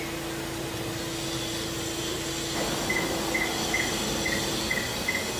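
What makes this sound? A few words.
chirping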